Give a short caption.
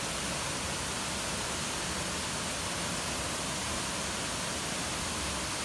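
Tall waterfall crashing into a rocky plunge pool: a steady, even rush of falling water that does not change.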